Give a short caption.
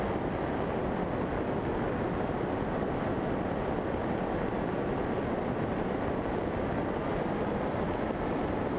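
Steady rush of wind over the onboard camera of a Skyshadow S800 FPV flying wing in cruise.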